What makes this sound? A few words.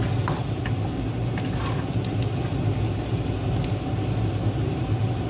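frying garlic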